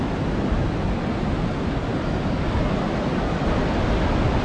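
Ocean surf washing steadily onto a sandy beach, with wind rumbling on the microphone.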